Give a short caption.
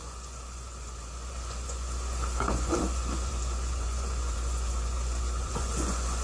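Metal tongs clicking and scraping against a hot frying pan and plate as beef bulgogi is served out. A steady frying sizzle from the pan runs underneath. The clicks come in a few sharp groups.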